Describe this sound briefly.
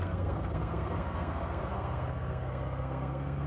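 Duramax V8 turbo-diesel in a converted Humvee accelerating hard, heard from inside the cab.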